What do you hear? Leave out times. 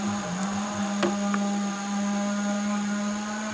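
Blows of a hand tool on a bamboo post, in quick runs of four or five knocks, over a steady high insect buzz.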